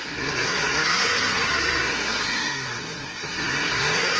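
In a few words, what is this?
car engine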